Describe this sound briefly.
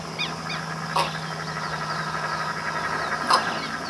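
Several birds calling: a stream of short, falling chirps.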